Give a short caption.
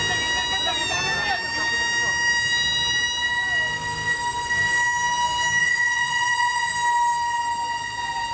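Ambulance siren wailing up and down in sweeps.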